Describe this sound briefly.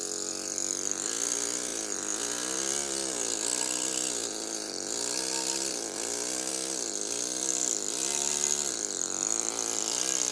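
Pneumatic carving hammer running steadily with air hiss, driving a chisel into marble.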